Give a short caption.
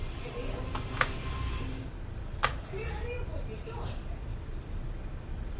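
Kitchen knife slicing through a red onion on a chopping board.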